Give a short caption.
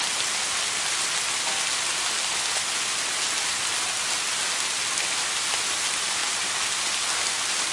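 Soft, steady rain ambience: an even hiss of falling rain with faint, scattered drop ticks.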